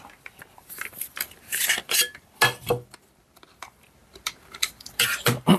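Small metal tools clinking and clattering as a screwdriver is fetched, a string of sharp clicks with a pause of about a second and a half in the middle and the loudest clatter near the end.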